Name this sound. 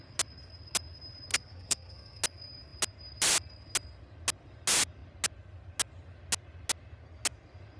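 crossing bell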